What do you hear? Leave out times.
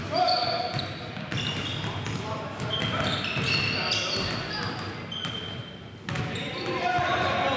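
Basketball game play in a gym.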